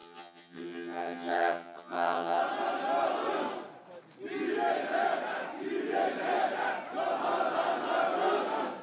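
A crowd of supporters chanting a slogan in unison, in two long loud stretches with a short break between them, after a few sharp claps at the start.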